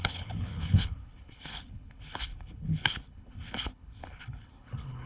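Magic: The Gathering trading cards being thumbed through by hand, card edges sliding against each other, with a run of soft, irregular clicks as each card is flicked to the back of the stack.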